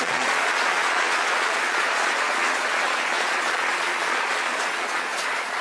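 Congregation applauding steadily, easing off a little near the end.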